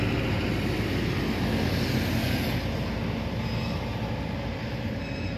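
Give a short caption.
Road traffic: motor vehicle engines running steadily.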